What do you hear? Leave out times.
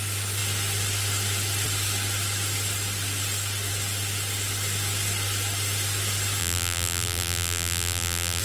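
Laboratory sieve shaker running with a clamped nest of stainless-steel soil sieves holding a soil sample, shaking it to grade the particles by size. The sound is a steady low hum with an even hiss over it.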